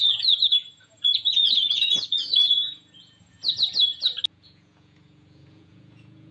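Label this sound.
parrot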